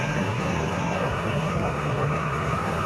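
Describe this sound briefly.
Boeing 737 airliner's turbofan engines at low power as the jet rolls out along the runway after landing and taxis close past, a steady high whine over a low hum.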